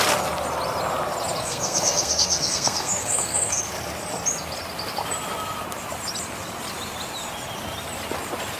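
Outdoor rural ambience: a steady hiss with small birds chirping, including a quick trill about one and a half seconds in.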